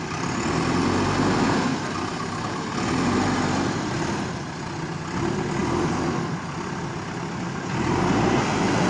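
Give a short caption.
JCB 3DX backhoe loader's diesel engine running, rising and falling as the machine works.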